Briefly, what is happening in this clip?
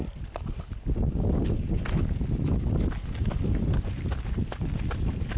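Mountain bike riding over a rocky gravel trail: tyres crunching over loose stones and the bike rattling in quick, irregular clicks over a heavy low rumble.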